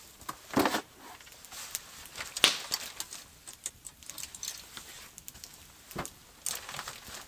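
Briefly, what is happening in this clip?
A person moving about and handling gear: footsteps and irregular knocks, clicks and rustles.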